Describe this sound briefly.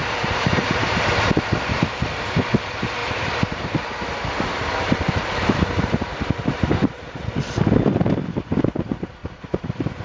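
Santa Fe diesel locomotives in dynamic braking, heard from a vehicle pacing alongside.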